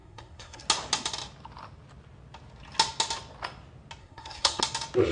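Plastic Connect 4 discs dropped into the upright grid, each rattling down its column in a short burst of clicks. Two such drops come about two seconds apart, with a single click later on.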